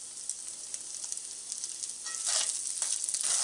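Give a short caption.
Shredded pulled pork sizzling in hot oil in a cast-iron skillet while it is stirred with a spatula.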